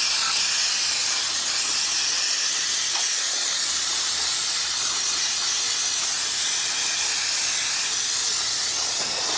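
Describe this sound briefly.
Coil-cleaner spray gun hissing steadily as it jets cleaner into a heavily plugged evaporator coil.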